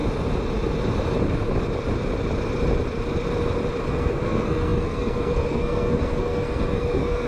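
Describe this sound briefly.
Kawasaki Versys 650 parallel-twin motorcycle cruising steadily on a highway, its engine drone heard through wind noise on the helmet or bike-mounted mic.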